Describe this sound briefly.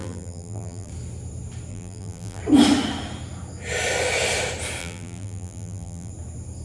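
A man breathing hard through a barbell lift.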